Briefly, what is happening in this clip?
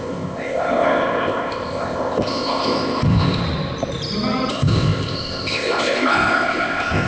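A basketball bouncing repeatedly on a sports-hall floor during play, with players' voices calling out, all echoing in a large hall.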